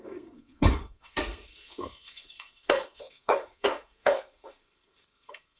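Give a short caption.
Wooden spoon and plastic spoon knocking and scraping in a non-stick frying pan, breaking up a block of raw minced pork, in irregular strokes.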